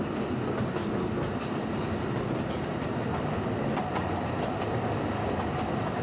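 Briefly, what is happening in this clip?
Alishan Forest Railway narrow-gauge train running steadily, its wheels rattling over the track, heard from aboard a passenger car.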